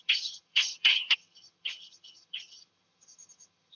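Chalk writing on a blackboard: a run of short scratchy strokes with a couple of sharp taps about a second in, then fainter light scratching in the second half.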